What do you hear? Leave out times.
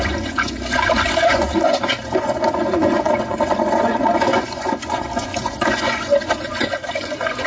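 Tap water running into a steel sink while dishes are rinsed and scrubbed, with repeated clinks and clatter of steel and plastic dishes.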